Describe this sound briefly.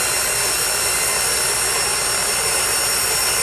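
KitchenAid Ultra Power stand mixer's electric motor running steadily with a whine, its dough hook turning flour, salt and water into dough.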